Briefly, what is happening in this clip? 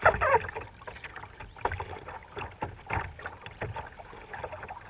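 Kayak paddling on a river: paddle strokes and water splashing and dripping around a plastic kayak, with scattered dull thumps.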